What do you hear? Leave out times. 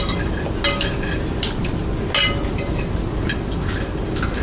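Forks clinking and scraping against dinner plates in scattered, irregular light clinks.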